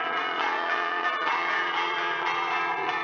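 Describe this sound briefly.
A five-bell Ambrosian peal in D, cast by Giorgio Pruneri in 1875, chimed by hand in a festive allegrezza. The clappers are pulled on short cords to strike the hanging bells in quick, overlapping strokes, heard close up in the belfry.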